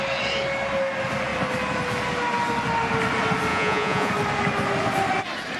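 Stadium siren sounding to mark a touchdown: one long tone that slowly falls in pitch and stops about five and a half seconds in, over steady crowd noise.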